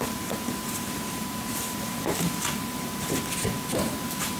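Paperback manga volumes being handled: a series of light taps and knocks as books are taken from a cardboard box and set down on a stack on a tile floor, the loudest about three and a half seconds in.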